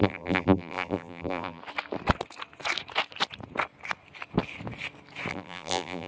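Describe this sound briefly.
Footsteps through grass, many short rustling steps.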